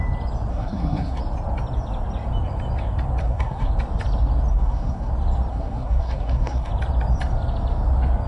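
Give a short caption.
Outdoor waterside ambience: a steady low rumble with faint bird calls and short chirps, and scattered short clicks.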